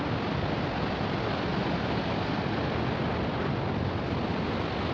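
Fast-flowing river rushing steadily over rocky rapids.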